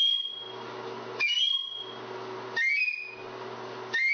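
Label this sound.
flute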